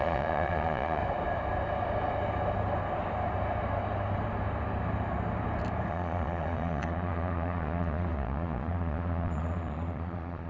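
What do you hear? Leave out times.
Destia Rail work train, a Ttm3 track machine hauling wagons, running on the rails.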